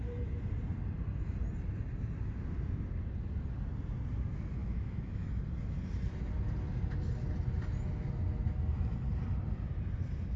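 Double-stack intermodal well cars rolling slowly past on the rails: a steady low rumble of steel wheels on track, with a few faint clicks midway through.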